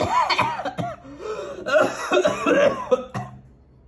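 Woman's solo voice belting an emotional passage with fast, bending vocal runs and sharp breaks, played back through a computer monitor's speakers and picked up by a phone. It cuts off about three and a half seconds in.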